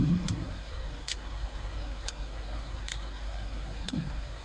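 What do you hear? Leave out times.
Computer mouse clicking.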